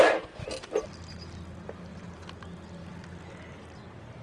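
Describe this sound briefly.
Wooden spatula scraping and stirring a thick roast in an earthenware pot.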